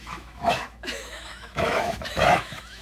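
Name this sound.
dog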